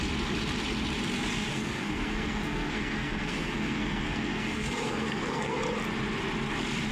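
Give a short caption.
Laser welding machine's cooling fans and water system running with a steady hum, while water from a clear hose splashes steadily into a bucket of water.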